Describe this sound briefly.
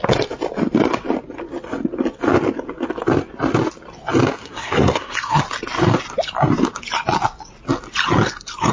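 Frozen ice being bitten and chewed.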